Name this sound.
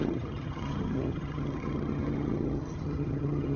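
motorcycle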